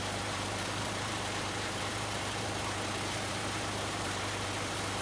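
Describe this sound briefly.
The 18 HP diesel engine powering a multi-blade plastic grinder, running steadily.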